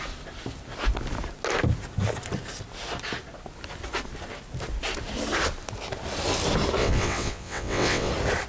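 Clothes rustling and feet shuffling as several people bow and shift about on the spot, with one sharp knock a little under one and a half seconds in.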